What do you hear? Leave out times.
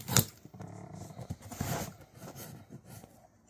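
Scissors slitting the packing tape on a cardboard box, with scattered scrapes and knocks of the cardboard.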